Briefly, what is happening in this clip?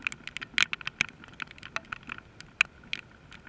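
Steady rain with drops striking a hard surface close to the microphone.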